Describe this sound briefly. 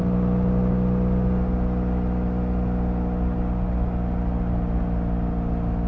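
Motorcycle engine and exhaust running at a steady cruise, picked up on board.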